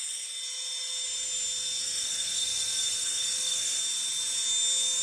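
3D-printed 30 mm micro electric ducted fan, a 7-blade impeller on an 8520 15,000 kV motor fed 3.5 volts, running flat out with a steady high-pitched whine over a hiss.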